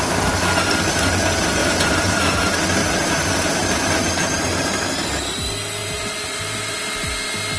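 Wilfa Svart electric grinder with 40 mm conical burrs grinding coffee beans, noisy. About five seconds in, the dense grinding noise thins to a steadier motor whine, which falls in pitch near the end as the motor winds down.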